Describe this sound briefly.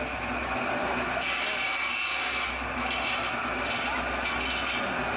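Steam-driven circular saw bench crosscutting a bundle of logs into firewood.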